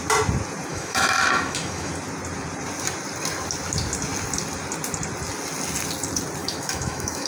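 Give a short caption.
Roti shallow-frying in hot oil in an aluminium frying pan: steady sizzling scattered with small crackles and pops.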